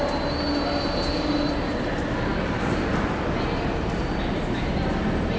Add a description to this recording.
A couples of trains passing through this underground railway station in Budapest. I was walking through here and the natural reverb of the place was so nice that i decided to take a few minutes and record it. Recorded with a Zoom H6 XY mic.